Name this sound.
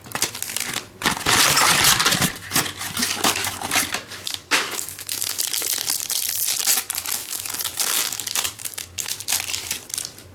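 card wrapper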